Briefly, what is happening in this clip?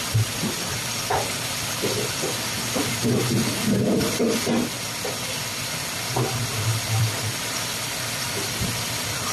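Chicken and pork pieces sizzling in hot oil in a wok.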